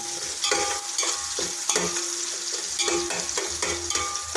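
Sliced onions sizzling as they fry in hot oil and ghee in a large metal pot, stirred with a long metal spoon that clinks and scrapes against the pot about a dozen times, each clink leaving a short ring from the pot.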